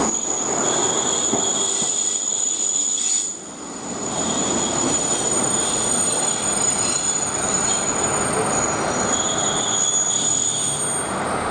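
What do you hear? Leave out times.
KiHa 40-series diesel railcars running into a station platform: engine and running noise build up as the train nears, with sharp clicks from the wheels.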